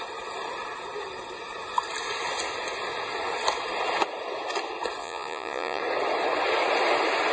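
Surf washing up over wet beach sand, a steady hiss of water that swells a little near the end.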